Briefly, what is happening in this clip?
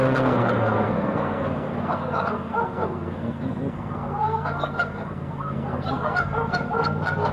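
Canada geese honking repeatedly in short, irregular bouts.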